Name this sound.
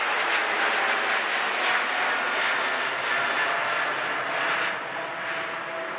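jet airliner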